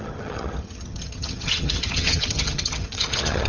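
Foil wrapper of a Prizm basketball trading card pack crinkling as it is handled and opened. Quiet at first, the crackle begins about half a second in and grows louder.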